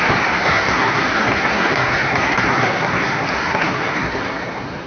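Audience applauding: steady, dense clapping that dies away over the last second or so.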